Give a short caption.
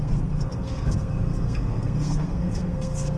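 A fishing boat's outboard motor running steadily at low speed: a low drone with a steady hum above it.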